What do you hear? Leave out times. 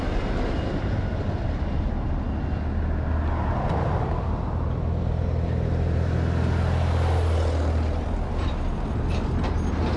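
Heavy diesel trucks passing close on a highway one after another, engine drone and tyre noise swelling and fading with each pass.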